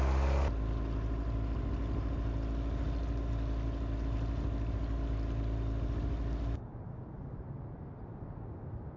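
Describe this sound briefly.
Mercury 15 hp outboard motor running steadily under way, a loud even engine note.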